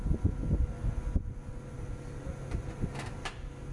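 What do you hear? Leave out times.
Steady machine hum with several whining tones over a low rumble, broken by irregular low knocks and handling bumps.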